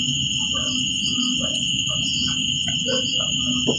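Steady high-pitched insect chirring, such as crickets, running evenly throughout, with faint soft scattered rubbing sounds beneath it.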